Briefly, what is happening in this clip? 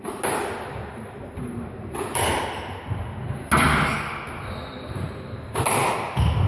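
Squash rally.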